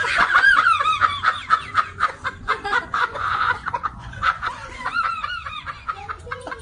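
A man laughing hard: loud, hearty laughter in repeated high-pitched bursts, breaking out suddenly and easing off near the end.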